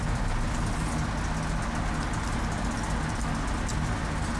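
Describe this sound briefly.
Steady low background hum, with a few faint light clicks of a screwdriver turning a small jet back into a lawnmower carburetor body.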